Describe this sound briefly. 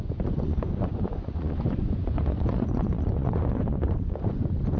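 Wind buffeting the camera microphone, rumbling and gusting unevenly.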